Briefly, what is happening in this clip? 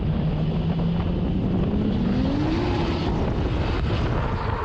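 Drift car's engine heard onboard, revving up in repeated rising sweeps and dropping back as the throttle is worked and gears change.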